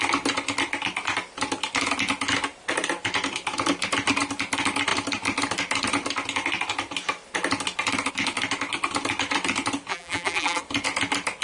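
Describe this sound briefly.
Typing on a mechanical keyboard with clicky Kailh Box Navy switches and PBT keycaps in a plastic 60% case.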